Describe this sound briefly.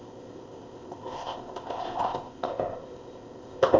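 Plastic VHS clamshell case being opened and the cassette taken out.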